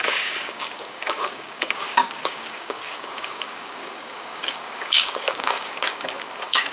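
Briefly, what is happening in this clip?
Close-up eating of roast chicken by hand: irregular wet chewing and mouth smacks, with bites and crunches of the skin. A few sharper clicks stand out.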